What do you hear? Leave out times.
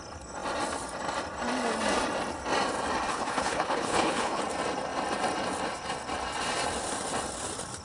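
Handheld snow-spray firework.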